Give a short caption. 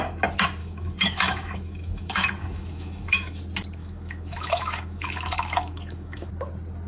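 Kitchen utensils clinking and tapping against dishes, in irregular sharp knocks, some in quick clusters, with a couple of brief rustles, over a steady low hum.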